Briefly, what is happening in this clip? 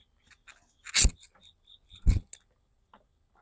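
Handling sounds of picking snake gourds off the vine: a short rustle of leaves and stems with a click.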